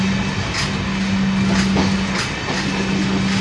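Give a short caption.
Running noise inside a Humsafar Express train coach: a steady rumble with a constant low hum and scattered clicks and rattles.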